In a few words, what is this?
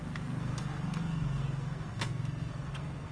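TV speaker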